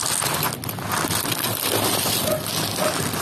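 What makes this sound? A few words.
leaves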